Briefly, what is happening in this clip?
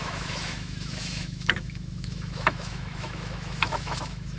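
A few light clicks and rattles of a fishing net with its floats and weights being handled in a wooden outrigger boat.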